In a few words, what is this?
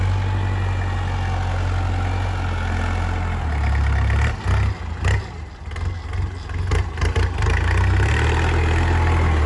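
tractor engine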